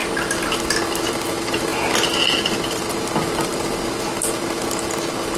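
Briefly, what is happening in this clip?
A faint trickle and drip of a cocktail being strained out of a metal shaker into a martini glass, with a few light clinks.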